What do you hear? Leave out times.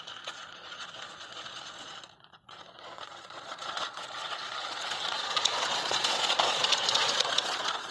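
Plastic toy tractor and trailer pushed over concrete strewn with feed pellets.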